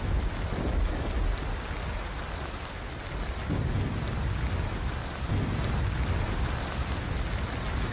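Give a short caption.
Rain with rolling low thunder that swells several times.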